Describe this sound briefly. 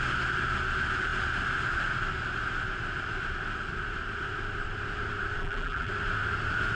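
Honda CB1000R's inline-four engine running while riding at road speed, with wind and road noise.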